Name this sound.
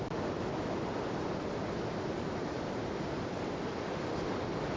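ocean waves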